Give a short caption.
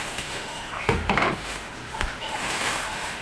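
Plastic courier pouch and clear plastic wrapping crinkling and rustling as a parcel is opened and its contents pulled out, with a few sharper crackles.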